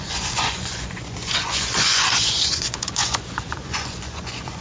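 A picture book's page being turned by hand: paper rustling and sliding, loudest about two seconds in, followed by a few small clicks and taps.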